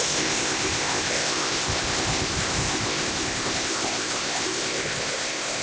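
Waterfall: a steady, even rush of falling water splashing down over rocks into a pool.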